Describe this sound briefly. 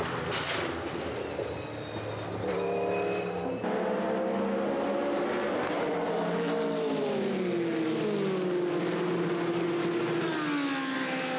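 Sauber Mercedes C11 Group C race car's twin-turbo Mercedes M119 V8 at high revs on track, its note rising and dipping through gear changes.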